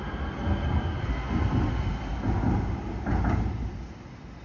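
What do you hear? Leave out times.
Los Angeles Metro light rail train pulling out and passing close by: a rumble of wheels on rail, with the electric drive's whine rising in pitch as it accelerates and a steady high wheel squeal over the top.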